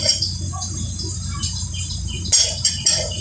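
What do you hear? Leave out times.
A metal spoon clinking and scraping inside a stainless steel mixer-grinder jar, with its steel lid clattering on and off, in irregular clusters of sharp clinks.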